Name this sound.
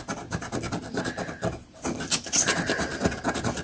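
scratch card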